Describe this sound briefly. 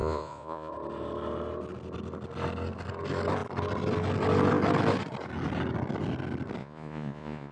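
Motorcycle on the move, heard through a wireless lapel mic inside the rider's helmet.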